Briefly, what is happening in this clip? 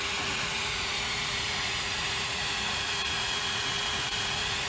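Brushless cordless drill running continuously with a steady whine, spinning a wheel cylinder hone inside an oiled pintle hitch sleeve to scour rust out of the bore.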